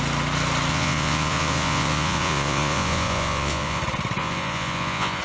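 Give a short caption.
Husqvarna front-tine tiller's small petrol engine running steadily while cultivating soil.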